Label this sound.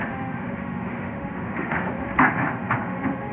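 excavator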